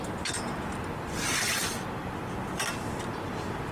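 Metal clicks and a short scrape as a spit clip and chicken spike are worked along a steel rotisserie spit rod, the clip a tight fit: one click about half a second in, a scraping swell around a second and a half, and another sharp click near three seconds.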